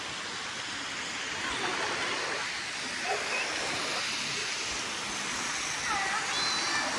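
Steady hiss of falling and flowing water from a desert canyon waterfall and its stream, faint and even.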